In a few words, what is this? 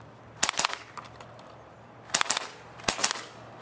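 air rifle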